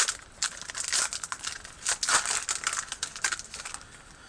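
A trading card pack's wrapper being crinkled and torn open by hand, in irregular crackles that ease off near the end.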